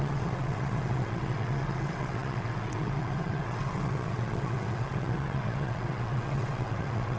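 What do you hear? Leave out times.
Grasshopper 125V zero-turn riding mower running steadily under load while mowing grass, its engine and spinning blades making an even, unbroken drone.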